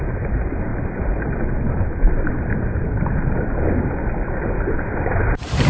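Dragon boat crew paddling in unison: paddle blades splashing and water rushing along the hull, with wind on the microphone. The noise grows louder and fuller near the end.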